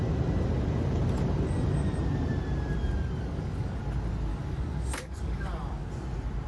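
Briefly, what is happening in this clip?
Jet airliner's landing rollout heard from the cockpit.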